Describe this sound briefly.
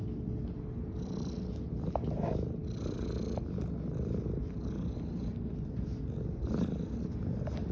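Tabby cat purring steadily right at the microphone, with a few light ticks as it nuzzles the phone.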